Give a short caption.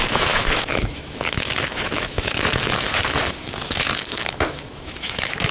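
Blocks of gym chalk coated in cornstarch being crushed and crumbled by hand.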